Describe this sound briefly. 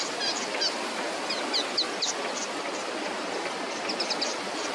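Outdoor ambience: a steady hiss.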